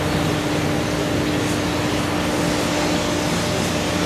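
Ship diesel engines running with a steady drone and an even hum, as a tugboat tows a patrol vessel on a line.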